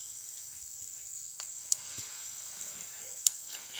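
Insects in the forest keeping up a steady, high-pitched drone. About three and a half seconds in, soft irregular mouth sounds of someone biting and chewing a small fresh fruit come in over it.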